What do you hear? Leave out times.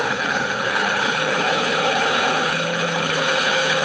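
Working whine of an RC model hydraulic excavator's pump and motors, coming and going in several stretches and bending up and down in pitch as the boom and bucket move, over a steady mechanical hum.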